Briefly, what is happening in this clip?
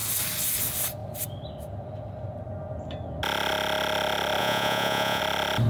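A short hiss of air from a bicycle tyre's valve and a click as the hose is fitted.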